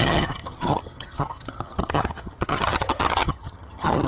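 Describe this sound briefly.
Close-up biting and chewing of a large block of soft white ice: rapid crisp crunches.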